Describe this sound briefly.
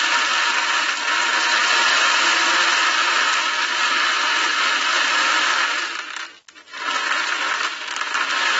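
Ocean drum tilted slowly back and forth, the beads inside rolling across the drumhead in a soft, steady hiss like surf.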